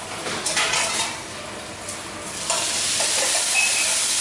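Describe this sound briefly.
Food sizzling on a hot griddle, with metal clinks as dome lids are lifted off and set down.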